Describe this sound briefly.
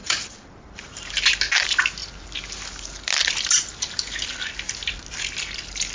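Garden shears and loppers snipping: sharp metallic clicks at uneven intervals as the blades close, with wet crunching and squishing as they cut through a beluga sturgeon's gills.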